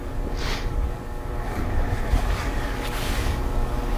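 Steady low background rumble, with a few short soft hisses.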